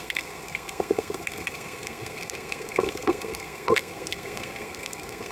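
Underwater crackling: a faint steady hiss dotted with irregular sharp clicks and pops, one much louder click about three and a half seconds in, picked up by a submerged camera over a rocky, shell-covered reef.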